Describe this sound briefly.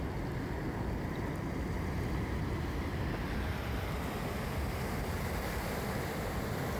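Ocean surf: a steady rush of waves washing in.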